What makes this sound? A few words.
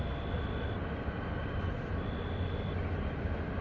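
ship engine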